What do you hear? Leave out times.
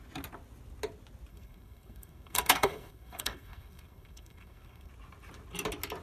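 Irregular clicks, taps and light metallic rattles of hand tools and metal parts as an RV furnace's blower motor assembly is fitted back into its compartment and fastened.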